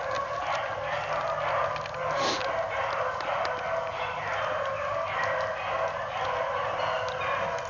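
A pack of beagles baying continuously, several hound voices overlapping, as the hounds run a rabbit.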